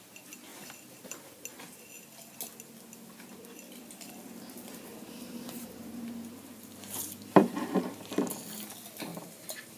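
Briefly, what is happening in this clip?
Popping candy crackling in closed mouths: faint, scattered tiny pops and clicks.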